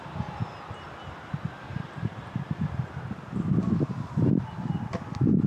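Footsteps on a wooden deck: soft, irregular low thuds as someone walks across the boards, growing louder toward the end.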